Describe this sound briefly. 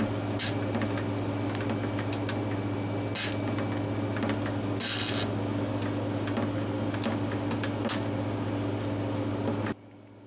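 Steady electrical hum with a few sharp, light clicks scattered through it.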